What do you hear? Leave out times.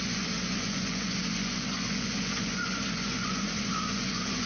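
Night ambience: a steady hiss and low hum, with faint, scattered short calls of frogs.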